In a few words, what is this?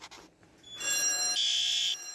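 fire alarm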